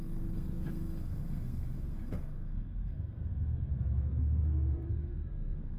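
Scania DC09 diesel bus engine running at low revs, heard from inside the bus. There is a single click just before two and a half seconds in, and a louder, deeper rumble from about three and a half to four and a half seconds in.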